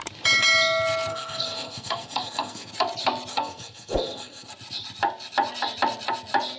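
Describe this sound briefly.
Hand wire brush scrubbing the brazed repair on a metal radiator tank, rapid rasping strokes of metal bristles on metal.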